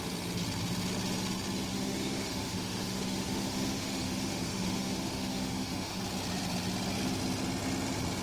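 A 1974 Toyota Corolla's carbureted four-cylinder engine idling steadily at operating temperature.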